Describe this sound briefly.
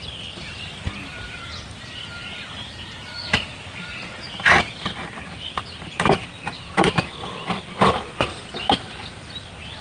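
Thin plastic bottle crackling and clicking in short, scattered bursts as hands press and fit the cut pieces of a bottle fish trap together.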